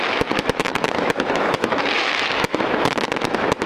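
Fireworks display: dense, rapid crackling pops from glittering shell bursts, over the rushing hiss of a ground fountain that swells about two seconds in.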